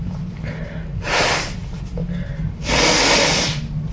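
A man blowing his nose into a tissue twice: a short blow about a second in, then a longer, louder one about three seconds in, clearing his nose after a nasal swab.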